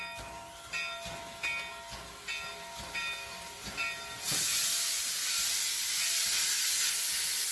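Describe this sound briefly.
The 1875 steam locomotive INYO heard from its cab while under way.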